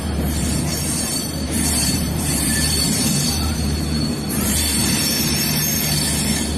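Running noise of a moving passenger train heard at an open coach window: a steady rumble of wheels on the rails with rushing air, getting louder for a few seconds about four and a half seconds in.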